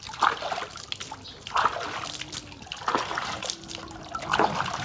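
Water dripping and trickling off a wet puppy's coat into a basin of water, with irregular small splashes about once a second.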